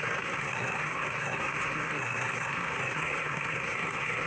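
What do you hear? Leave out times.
Small petrol engine of a power weeder (mini tiller) idling steadily, having started on the first pull after standing unused for five to six months.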